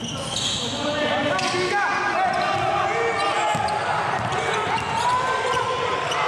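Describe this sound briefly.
Live sound of an indoor basketball game: many players' voices calling and shouting over one another, with the ball bouncing on the hardwood court.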